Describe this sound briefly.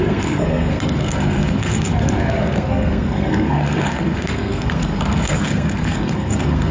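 Paper wrapping on a small bouquet crinkling and rustling as it is pressed and adjusted by hand.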